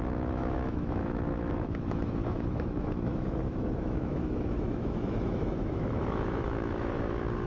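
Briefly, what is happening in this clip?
Supermoto motorcycle engine running under way, recorded onboard, its note rising and falling gently with the throttle, over steady wind rush.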